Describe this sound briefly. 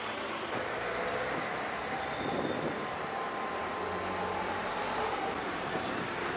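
Steady noise of road vehicles.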